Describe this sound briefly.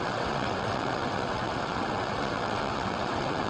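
Heavy rain pouring steadily in a thunderstorm, a dense, even hiss.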